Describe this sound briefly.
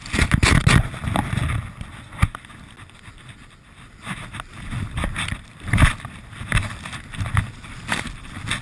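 Wind buffeting the microphone and skis hissing through deep powder snow during a fast off-piste descent, rising and falling in irregular surges.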